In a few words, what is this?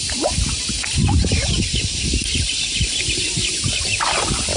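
water splash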